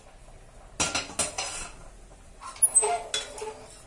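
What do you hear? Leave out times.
A steel spoon knocking and scraping against stainless steel pans as a cooked brinjal and tomato mixture is tipped from a kadai into a pressure cooker and stirred: several separate clanks.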